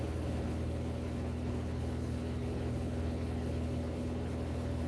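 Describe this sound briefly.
Piston engine and propeller of a high-wing light aircraft running steadily at takeoff power, heard from inside the cabin during the takeoff run and climb-out.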